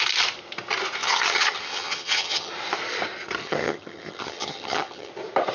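Foil-wrapped trading card packs rustling and crinkling in the hands as they are taken out of the box and stacked on a desk, with two sharp knocks in the second half.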